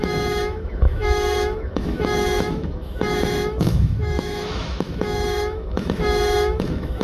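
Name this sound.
horn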